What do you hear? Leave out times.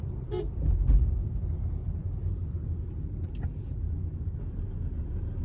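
Car driving along a road, heard from inside the cabin: a steady low rumble of engine and tyres.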